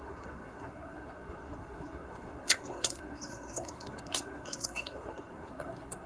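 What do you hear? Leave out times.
Close-miked chewing and biting of air-fried barbecued pork belly (liempo).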